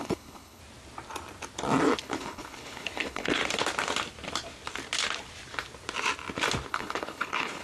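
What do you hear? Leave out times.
Clear plastic zip bag of a Slime Smart Repair tyre repair kit crinkling and rustling as it is handled and unzipped, with scattered light clicks and taps.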